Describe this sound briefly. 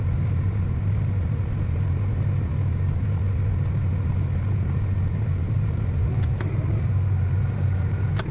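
John Deere tractor's diesel engine running steadily under load while pulling a tandem disc harrow through tilled soil.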